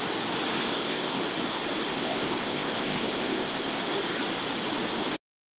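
Shallow water running over a rock waterfall cascade: a steady, even rush that cuts off suddenly about five seconds in.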